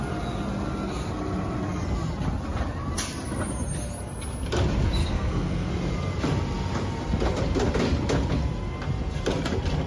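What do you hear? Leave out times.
Front-loader garbage truck's diesel engine running and revving under hydraulic load, with a whine that rises and falls as the arms work.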